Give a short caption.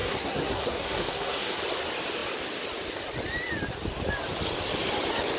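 Surf breaking on the shore in a steady wash, with wind buffeting the microphone.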